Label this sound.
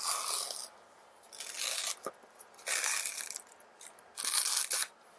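plastic packaging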